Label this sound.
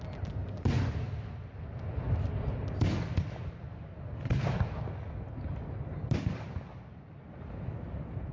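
fireworks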